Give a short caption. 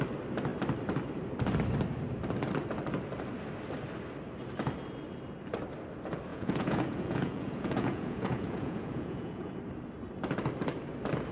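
A dense barrage of fireworks: rapid bangs and crackling over a continuous rumble.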